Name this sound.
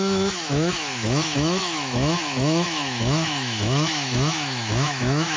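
chainsaw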